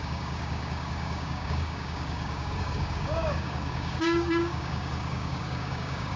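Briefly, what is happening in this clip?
Hino dump truck's diesel engine running steadily at low revs.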